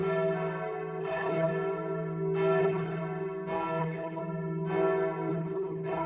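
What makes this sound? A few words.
church bell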